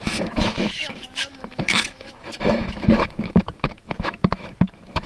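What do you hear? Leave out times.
Camera handling noise: irregular knocks, clicks and rustling close to the microphone as the camera is moved about.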